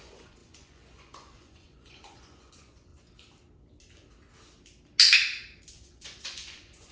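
A dog's paws scratching and tapping on a small stack of wood flooring samples laid on a hard floor, in a run of short scrapes, with one much louder rasping scrape a little past halfway.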